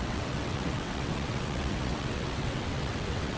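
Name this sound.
waterfall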